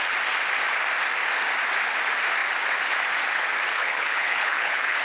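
Audience applauding steadily, a dense even clapping at the announcement of the venue's new name.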